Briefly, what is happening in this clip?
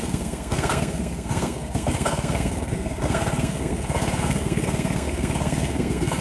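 Cold start of a Craftsman GT6000's single-cylinder diesel engine.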